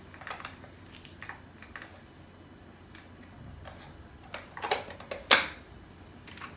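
Scattered light clicks and taps of a plastic LOL Surprise toy capsule being handled and turned in the hands, with a sharper click about five seconds in.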